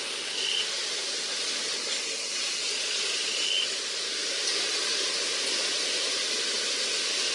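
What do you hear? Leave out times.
Steady hiss of tropical forest ambience.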